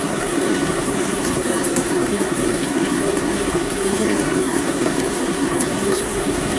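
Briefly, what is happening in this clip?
Seasoned fish head shallow-frying in oil in a wok.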